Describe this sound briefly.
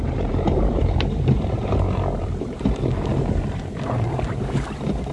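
Electric trolling motor running.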